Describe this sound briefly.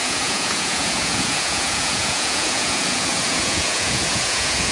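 Steady rush of a waterfall pouring into a pool.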